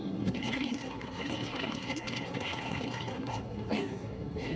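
Boat livewell water draining out through its drain fitting with an irregular, sputtering gurgle. A sharp click about four seconds in.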